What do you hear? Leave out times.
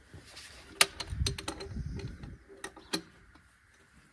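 Scattered metallic clinks, clicks and knocks of a socket and breaker bar with a pipe extension being worked on the clamp bolts of a Farmall Super M-TA's cast rear wheel hub.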